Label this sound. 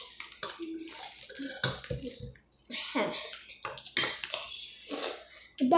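eating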